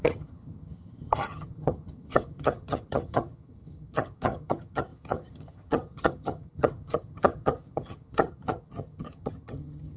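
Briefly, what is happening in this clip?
Large kitchen knife chopping an onion on a wooden cutting board.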